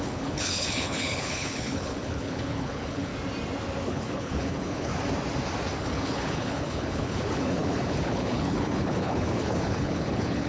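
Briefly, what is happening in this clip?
CSX autorack freight train rolling past, a steady rumble of wheels on rail.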